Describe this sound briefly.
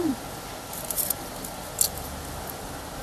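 Aluminium foil wrapper of a chocolate bar crinkling in short, scattered crackles as it is handled and peeled back while the chocolate is eaten.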